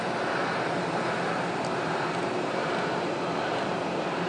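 Heavy construction machinery running steadily: the diesel engine of a mobile crane working a lift, a low, even hum under a constant noise.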